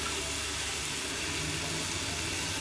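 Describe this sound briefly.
Shishito peppers and chikuwa sizzling in a nonstick frying pan as they are stir-fried with chopsticks. A steady low hum runs underneath.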